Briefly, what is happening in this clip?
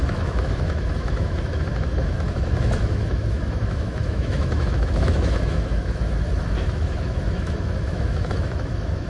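Inside a Scania N94UD double-decker bus under way: steady engine drone and road rumble with small rattles from the body.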